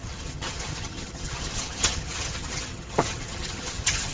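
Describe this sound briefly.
Clear plastic shipping bag crinkling and rustling as hands pull it open.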